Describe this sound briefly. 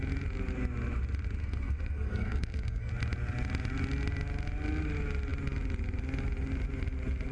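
Rotax Junior Max kart's 125cc two-stroke engine at full throttle down a straight, its pitch creeping up.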